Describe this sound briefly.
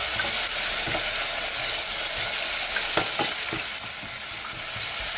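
Sliced onions with ginger-garlic paste frying in oil in a saucepan: a steady sizzle, stirred with a spatula that scrapes and knocks against the pan now and then with sharp clicks.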